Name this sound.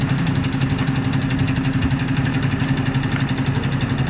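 truck engine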